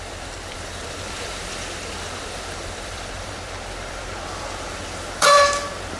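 Wind hissing steadily on the microphone. About five and a half seconds in, the Precihole PX120 Minotaur PCP bullpup air rifle fires once: a sharp crack with a brief ringing tone, followed by a couple of faint clicks.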